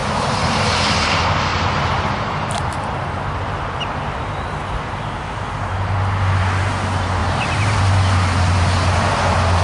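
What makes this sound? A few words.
bird bathing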